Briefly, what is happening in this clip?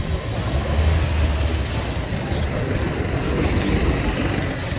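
A motor vehicle's engine running steadily nearby.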